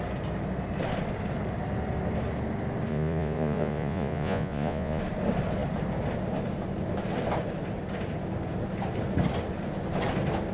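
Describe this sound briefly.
Inside the cabin of a moving Scania L113CRL single-decker bus.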